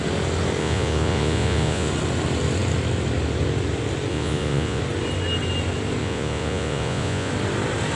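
Steady low drone of road traffic with engine hum from passing motorbikes and cars. It is strongest in the first half and eases later on.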